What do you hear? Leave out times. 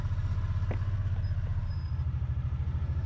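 A vehicle's engine running steadily with a fast low pulsing as it drives along.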